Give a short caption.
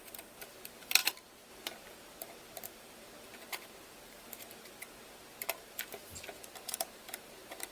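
Irregular small clicks and taps as a small flathead screwdriver drives the screws that hold the circuit board of a Brother FB-100 floppy disk drive back onto its metal frame.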